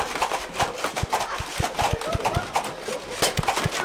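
Irregular rapid clacks and knocks of a Nerf blaster fight: foam balls being fired and hitting the walls and floor of a small room, several impacts a second, with faint voices in the background.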